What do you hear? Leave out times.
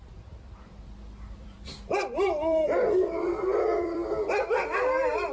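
Alaskan malamutes howling and yowling, in calls that bend up and down in pitch.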